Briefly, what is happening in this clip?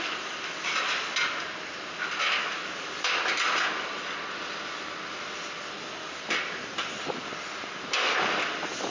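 Steel clanking and banging as an excavator's shear attachment cuts up a steel lattice crane jib.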